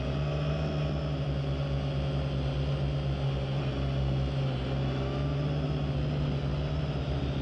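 Quadcopter drone's electric motors and propellers running steadily, heard close up from the camera mounted on the drone: a loud, dense hum made of several pitches that drift slightly up and down as the drone hovers and moves.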